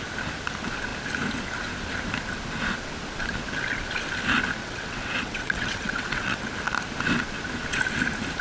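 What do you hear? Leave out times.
Stand-up paddle strokes.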